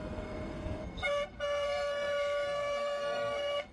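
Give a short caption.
Bus horn blowing long blasts over the bus's engine and road noise heard inside the cabin.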